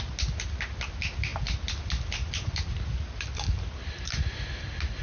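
A plastic Citadel paint pot of Stormshield technical paint being shaken: a fast run of sharp clicks, about six a second for three seconds, then a few scattered clicks.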